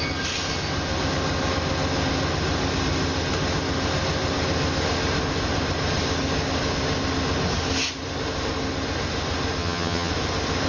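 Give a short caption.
GE P42DC diesel locomotives idling at a standstill: a steady engine drone with a constant hum.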